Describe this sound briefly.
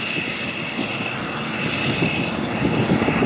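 620 hp John Deere 9620R four-wheel-drive tractor pulling an air drill, its engine running under steady load and growing steadily louder as it approaches, with a steady high whine over the engine drone.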